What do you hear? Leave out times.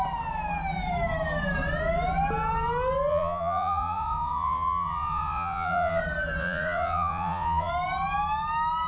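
Several fire engine sirens wail at once, each rising and falling slowly and out of step with the others, over the low rumble of truck engines.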